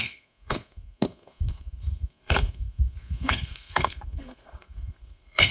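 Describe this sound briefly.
Hand hammer striking stone over and over.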